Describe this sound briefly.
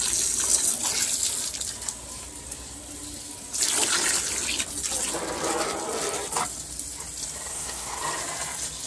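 Water from a garden hose spraying and splashing into an air conditioner's base pan and across its finned coil, a steady rushing hiss that swells and eases as the jet moves.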